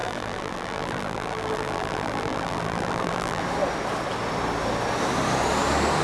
Cachoeira, Bahia, Brazil - Em frente a Universidade Federal do Recôncavo da Bahia - UFRB
Sexta-feira, cinco da tarde, fim de aula. Estou em frente a UFRB olhando e ouvindo os transeuntes e veículos passar.
Gravado com um simples Sony ICD PX312.